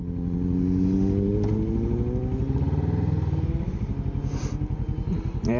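Kawasaki ER-6n's parallel-twin engine accelerating, its note rising steadily for about three and a half seconds, then easing off.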